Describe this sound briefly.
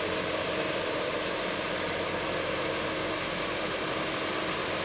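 Engine of a Kershaw rail-mounted tie handler running steadily, with a steady humming tone over it.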